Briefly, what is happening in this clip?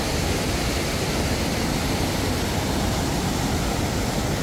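Steady rush of a mountain stream running over rocks.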